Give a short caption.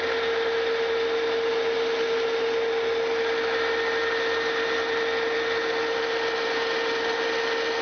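Metal lathe turning a steel bar with a carbide insert, taking a cut about a hundred thousandths deep.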